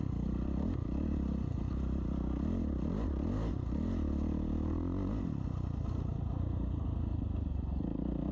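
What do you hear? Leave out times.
Kawasaki KX450F motocross bike's 450 cc single-cylinder four-stroke engine being ridden, its note rising and falling with the throttle.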